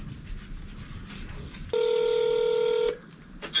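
Telephone ringback tone heard over a phone's speaker: one steady ring lasting about a second, starting about two seconds in and cutting off abruptly. A voice answers just at the end.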